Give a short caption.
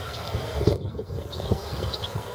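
Small birds chirping repeatedly over a steady low background rumble.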